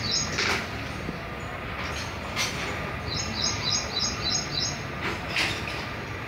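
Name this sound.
bird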